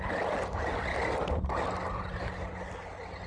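A 3D-printed electric RC buggy driving on dirt: a steady motor whine over the noise of its tyres on loose ground, getting gradually quieter as it moves off.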